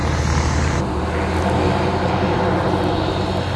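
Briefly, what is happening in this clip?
Zeppelin NT airship's propeller engines running steadily overhead, a continuous low drone.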